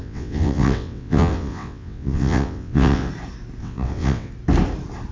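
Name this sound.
feet on mat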